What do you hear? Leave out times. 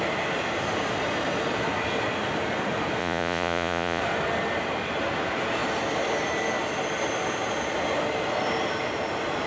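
Double-stack intermodal freight cars rolling past in a steady rattle and rumble of steel wheels on rail, with faint high wheel squeals now and then.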